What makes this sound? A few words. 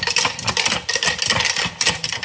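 dog toy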